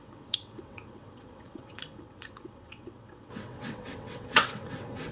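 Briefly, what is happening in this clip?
A kitchen knife chopping broccoli on a plastic cutting board: irregular sharp knocks of the blade hitting the board.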